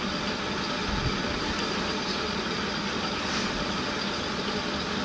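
Sliced onions and bay leaves sizzling steadily in hot oil in a nonstick pot, over a steady low hum, with a soft knock about a second in.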